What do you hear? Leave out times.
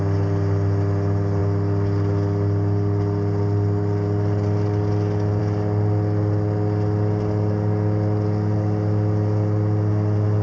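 Gyroplane engine running with a steady drone from inside the cabin as the aircraft rolls along the runway.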